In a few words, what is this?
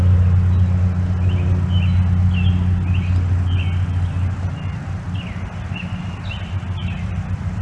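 bird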